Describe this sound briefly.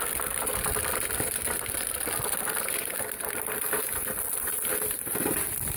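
Homemade tracked RC loader running on 12 volts: its two electric drive motors run while the metal tracks and drive sprockets rattle and clank as it crawls.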